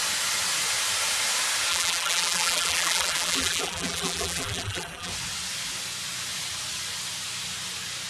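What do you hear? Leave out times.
Gresley A4 Pacific steam locomotive Bittern venting steam with a loud hiss, steady low hum underneath.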